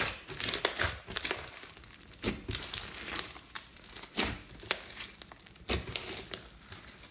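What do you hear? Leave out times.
Hands kneading, squeezing and stretching a large mass of fluffy pink slime dotted with foam beads: a dense run of sticky crackles and pops.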